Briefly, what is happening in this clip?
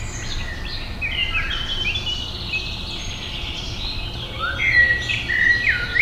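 Woodland birdsong: several birds singing at once in an unbroken chorus of short chirps and whistled phrases.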